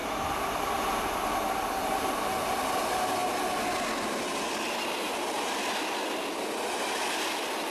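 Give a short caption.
A double-deck electric passenger train passes close at speed, with the rush and clickety-clack of wheels on rail.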